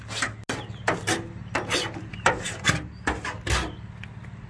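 Blade tip of a reciprocating saw scratching lines into a minivan's painted steel hood, as a string of short scraping strokes about two a second, over a steady low hum.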